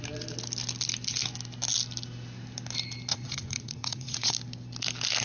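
Shiny foil wrapper of a baseball card pack being torn open by hand, crackling in short tears, with a louder burst of crinkling near the end.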